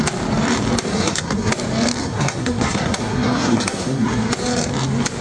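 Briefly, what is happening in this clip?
Modified cars' engines held on two-step launch-control rev limiters, a loud rapid crackle of exhaust pops and bangs over the running engines.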